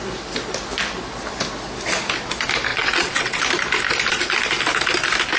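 Typing on keys: a few scattered keystrokes at first, then fast, continuous clicking from about two seconds in.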